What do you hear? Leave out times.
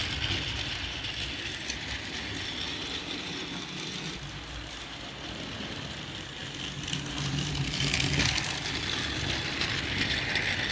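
Battery-powered toy train's small electric motor and plastic gears whirring as it runs around its track.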